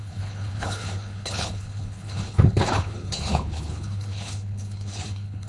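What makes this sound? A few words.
spatula stirring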